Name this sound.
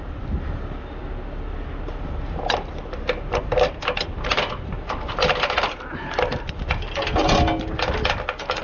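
chain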